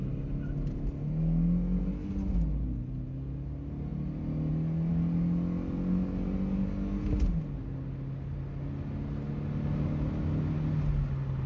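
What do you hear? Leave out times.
A 1992 Volvo 940's naturally aspirated 2.3-litre eight-valve four-cylinder engine accelerating hard from a standstill to 100 km/h, heard from inside the cabin.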